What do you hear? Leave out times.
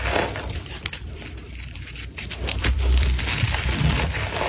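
Gym chalk crushed and crumbled in the hands: a dense, crunchy crackling as powdery chunks are squeezed and a chalk block is rubbed and broken apart.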